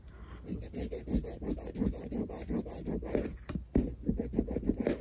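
A coin scraping the coating off a scratch-off lottery ticket in quick repeated strokes, about five a second, with three sharper clicks of the coin on the card in the second half.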